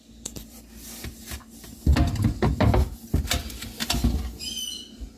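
A glass bowl of clams in water is handled and pulled out of a refrigerator. A run of knocks and clinks comes about two seconds in, followed by a short high squeak.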